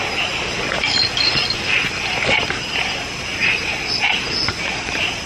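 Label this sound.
frog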